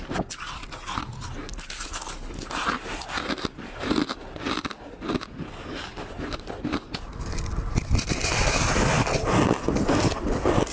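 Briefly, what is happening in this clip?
Close-up bites and chewing of soft, powdery frost ice: a dense run of crisp, irregular crunches.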